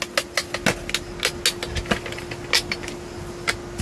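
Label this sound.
clinking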